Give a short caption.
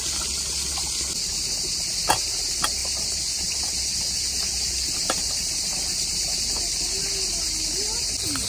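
Steady high-pitched chirring of insects, a constant outdoor chorus, with a few soft clicks.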